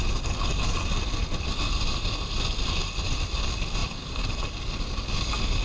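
Steady frying sizzle of fish fillets in a hot pan, with wind rumbling on the microphone.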